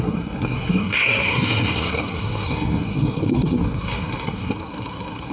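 JCB backhoe loader's diesel engine running faintly as the machine drives along a dirt track, with a brief sharp sound about a second in.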